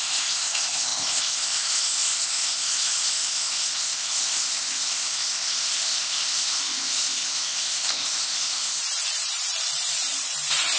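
Brinjal pieces, wet from soaking in salted water, sizzling in hot oil in an aluminium kadai: a steady, loud frying hiss.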